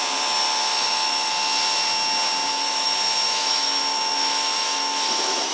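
Active VE52 electric pressure washer running under load, its motor and pump giving a steady high whine over the hiss of the water jet spraying onto a car's body panels. The pitch wobbles briefly near the end.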